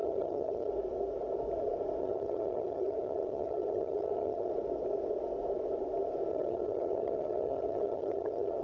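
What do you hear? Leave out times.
Steady, muffled rolling noise of a road bicycle climbing slowly, as picked up by a camera mounted on the handlebar.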